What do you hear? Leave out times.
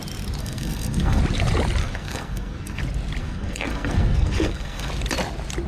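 Wind buffeting the microphone in a steady low rumble.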